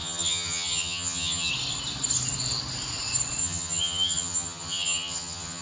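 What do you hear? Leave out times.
Insects trilling in a rice paddy: a steady, high, finely pulsing buzz, with bursts of chirping coming and going.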